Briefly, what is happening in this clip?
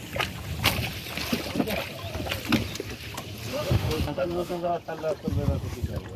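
A wet fishing net being hauled by hand into wooden boats, with sharp knocks of the net and hands against the boat planks and water splashing, while men's voices talk over it.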